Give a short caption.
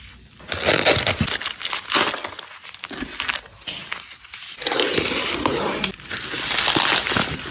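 Plastic packaging crinkling and tearing in irregular bursts as clear wrap and black bubble wrap are pulled off and handled, with several sharp clicks and taps from hard cases and a cardboard box being set down.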